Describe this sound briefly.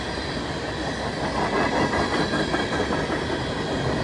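A freight train's cars rolling past.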